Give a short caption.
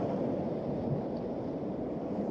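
Ocean water washing against shoreline rocks, a steady rush of surf.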